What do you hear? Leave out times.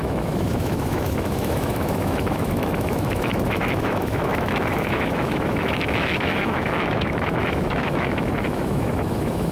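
Wind buffeting the microphone on a moving motorcycle, a steady low rumble with the bike's engine and road noise underneath.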